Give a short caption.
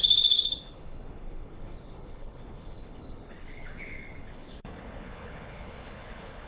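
Japanese robin (Larvivora akahige) singing: short, high trilled phrases.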